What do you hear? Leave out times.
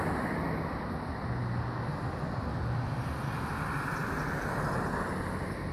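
A car passing on the street.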